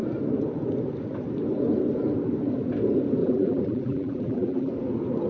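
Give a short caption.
Wind rumbling on the microphone during a snowstorm: a steady low rush that swells and eases slightly.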